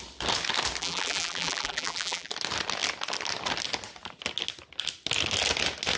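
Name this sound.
plastic bag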